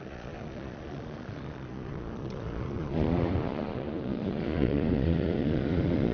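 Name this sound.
ocean surf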